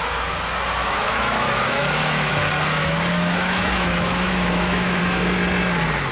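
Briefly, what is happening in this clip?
An off-road 4x4's engine revving under load over a loud rushing noise, its pitch rising and holding.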